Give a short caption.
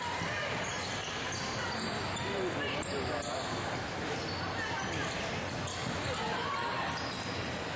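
Basketball game in a gym: a ball bouncing on the hardwood court amid voices calling out from players and the sidelines, all echoing in a large hall.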